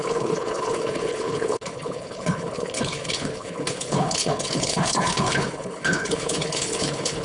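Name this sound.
garlic press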